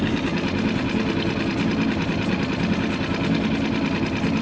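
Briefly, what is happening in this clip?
Outboard motor on a small aluminium boat running steadily at low trolling speed, an even engine drone with a rapid pulse.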